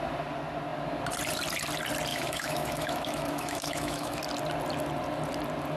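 Water and soaked tangerine peels poured from a bowl into a metal mesh strainer, splashing and spattering through the mesh. The pour starts about one and a half seconds in, heaviest at first, then thins to a scatter of drips and small splashes.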